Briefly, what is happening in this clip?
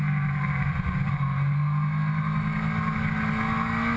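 Sport bike engine at high revs heard from onboard at track speed, its pitch climbing and falling with throttle, gear changes and braking through the corners.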